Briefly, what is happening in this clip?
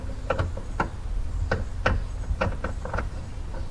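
Irregular plastic clicks and rattles from a gloved hand working an LED headlight bulb and its parts into the back of a pickup truck's headlight housing, over a steady low rumble.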